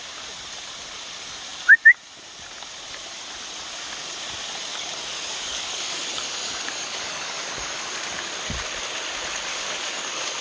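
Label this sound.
creek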